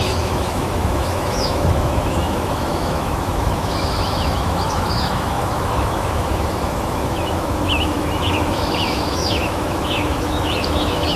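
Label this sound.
bird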